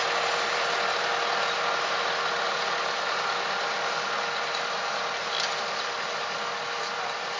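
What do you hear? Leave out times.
Massey Ferguson 3070 tractor running steadily as it pulls a Nicholson scruffler through beet rows, with a steady hum and mechanical rattle from the steel cultivator tines.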